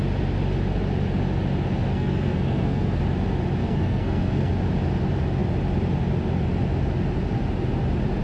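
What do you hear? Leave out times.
Single-engine propeller airplane in flight, heard from inside the cockpit: a steady, loud drone of the piston engine and propeller.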